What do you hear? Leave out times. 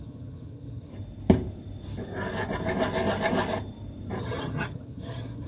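A fork stirring and scraping in a well of flour on a wooden pastry board as yeast dissolved in water is worked into the eggs.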